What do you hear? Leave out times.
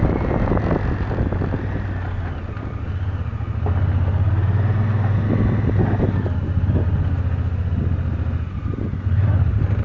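Honda Pioneer side-by-side's engine running as it drives.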